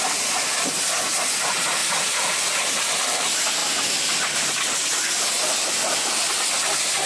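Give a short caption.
Pressure washer's high-pressure water jet spraying onto a car's wheel arch and door panels: a steady, loud hiss of the jet striking the bodywork.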